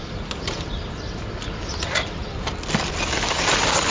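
A few light clicks and knocks, then the plastic wrap of a shrink-wrapped case of bottled water crinkling as a hand grips it, starting about three seconds in.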